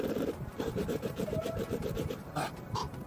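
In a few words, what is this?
hand chain saw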